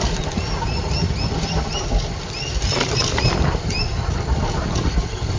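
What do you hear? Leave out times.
Low wind and road rumble from riding a bicycle.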